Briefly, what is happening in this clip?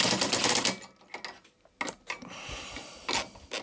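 DeWalt 18V cordless impact driver hammering the carburettor mounting bolts home on a lawn mower engine, in three short bursts of rapid clicking.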